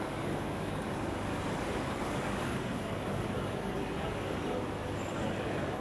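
Steady city street traffic noise with a low hum from vehicle engines.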